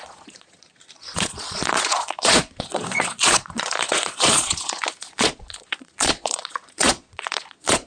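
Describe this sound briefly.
Thick slime being squeezed, stretched and poked by hand.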